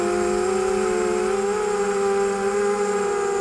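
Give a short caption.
ZMR250 quadcopter's brushless motors and propellers whining as heard from the onboard camera, several tones wavering and dipping together as the throttle changes.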